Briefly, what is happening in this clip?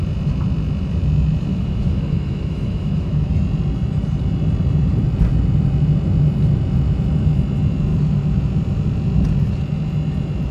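Car cabin noise while driving: a steady low rumble of road and engine with a low hum.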